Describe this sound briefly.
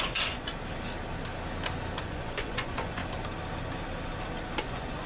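Scattered sharp plastic clicks and light clatter as a model kit's sprue frame and wing parts are handled, a few at a time.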